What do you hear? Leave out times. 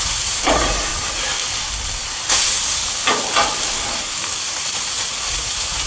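Smashed burger patties sizzling on a hot griddle plate on a gas barbecue as they are flipped with a spatula.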